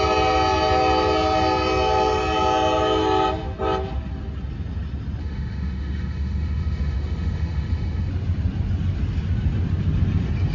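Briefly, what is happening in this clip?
Freight train cars rolling past close by with a steady low rumble. Over it a diesel locomotive horn sounds in several blasts.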